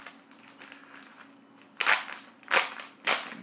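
A vinyl LP being handled in its paper sleeve and laminated album cover. Faint ticks come first, then three loud scraping rustles in the second half, over a faint steady hum.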